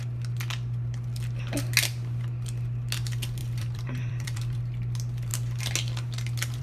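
Plastic wrapping on LOL Surprise balls being peeled and crinkled by hand: a run of irregular crinkles and clicks, the loudest about two seconds in. A steady low hum runs underneath.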